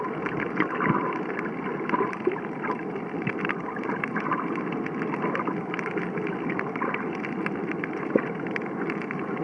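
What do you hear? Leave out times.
Muffled underwater ambience picked up by a submerged camera's microphone: a steady wash of water noise, dotted with faint crackles and clicks and a few low thumps.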